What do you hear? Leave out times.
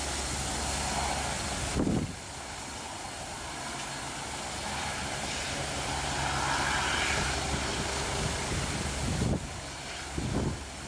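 Agusta A109E Power twin-turbine helicopter running on the ground with its rotor turning before takeoff: a steady turbine and rotor drone.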